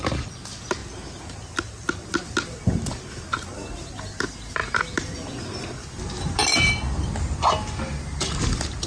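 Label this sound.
rooster; ladle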